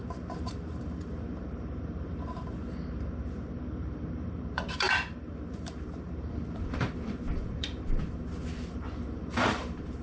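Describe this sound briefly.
Metal spoon scraping and clinking against a tin can and a stainless steel saucepan as canned pasta is spooned out.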